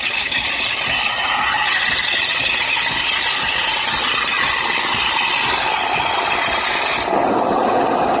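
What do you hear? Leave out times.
Café Affetto espresso machine's steam wand frothing milk in a stainless steel pitcher, running steadily.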